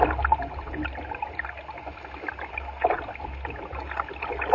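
Canoe paddle strokes in the water, a short swish every second or two, over a steady low rumble.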